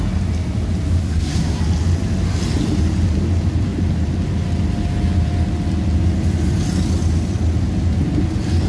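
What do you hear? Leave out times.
Car driving on a rain-soaked road, heard from inside the cabin: a steady low rumble of engine and tyres, with a few brief hissing swells as other vehicles pass on the wet road.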